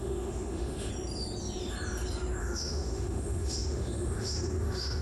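Red-vented bulbuls giving a run of short, high chirps, starting about half a second in and coming every half second or so, over a steady low hum.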